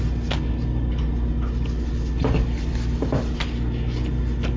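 Flour tortillas being folded over shredded cheese in a glass baking dish: a few faint soft rustles and taps, over a steady low background hum.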